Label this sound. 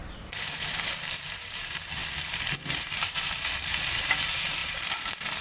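frying fish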